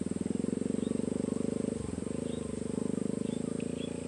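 Frogs calling in a fast, continuous low trill, with a few faint short chirps higher up and a steady high-pitched whine.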